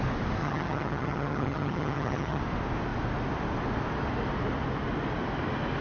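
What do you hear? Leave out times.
Steady city road traffic noise, a continuous even rumble and hiss of vehicles.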